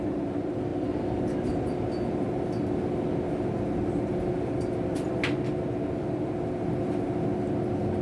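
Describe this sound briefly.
Inside an MTR M-Train car running on the Tsuen Wan line.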